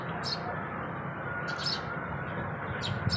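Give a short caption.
Birds chirping: short, high calls scattered irregularly throughout, over a faint steady background.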